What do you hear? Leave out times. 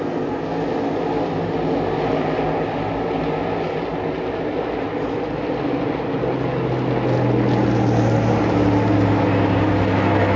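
NASCAR Cup Series stock cars' V8 engines running on the track.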